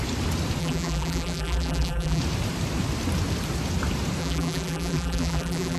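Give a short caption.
Steady rush of flowing river water.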